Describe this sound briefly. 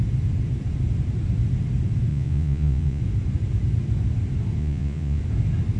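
Steady low rumble of cabin noise inside a Boeing 777-300ER descending on approach: the engines and the airflow past the fuselage, even and unbroken.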